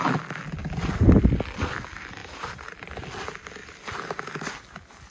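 Footsteps crunching and creaking in dry, frozen snow, a series of uneven steps. A low rumble on the microphone, from wind or handling, is the loudest part, about half a second in.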